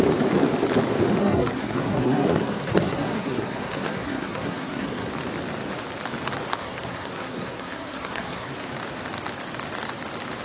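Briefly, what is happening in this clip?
Steady rain hissing throughout.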